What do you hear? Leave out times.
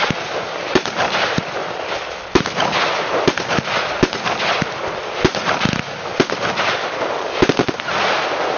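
A Vittali Supremo 25-shot firework barrage cake firing.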